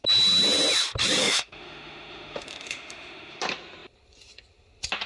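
Cordless drill/driver run in a few short trigger bursts, then one longer run of about a second, with a steady high motor whine; it is working on the HDPE plastic latch block. After that, a few light clicks of small parts being handled.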